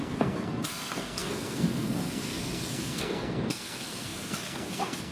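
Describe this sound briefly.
Semi-automatic four-cavity PET stretch blow moulding machine cycling.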